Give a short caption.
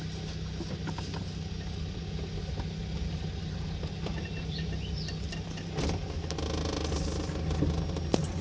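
Car engine running, heard from inside the cabin while driving on a rough dirt road.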